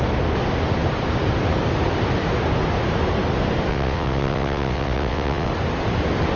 公舘村, Lüdao Township - behind the rock
behind the rock, sound of the waves, Traffic Sound
Zoom H2n MS +XY
Lüdao Township, Taitung County, Taiwan, October 2014